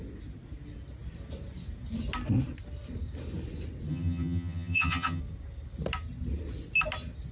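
Short, sharp clicks from the UNI-T UT659A LED tester's internal polarity-switching relay as the probes are moved between the pins of an RGB LED. They come in small clusters: a single click about two and a half seconds in, three quick clicks about five seconds in, then one near six seconds and a pair near seven. There is also a soft thump from the probes being handled about two and a half seconds in.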